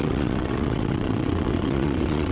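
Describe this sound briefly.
Off-road go-kart's small gasoline engine running steadily at low speed.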